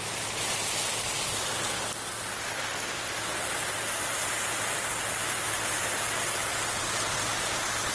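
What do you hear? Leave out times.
Heavy rain pounding on a car's roof and windows, heard from inside the car, with a steady low hum underneath.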